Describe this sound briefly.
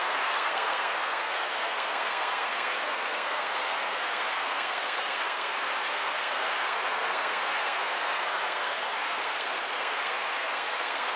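Steady heavy rain: a constant, even hiss with no gusts rising or falling.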